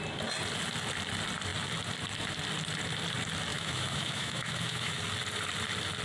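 Sliced onions frying in hot oil in a wok, a steady sizzle that jumps louder about half a second in as the onions hit the oil.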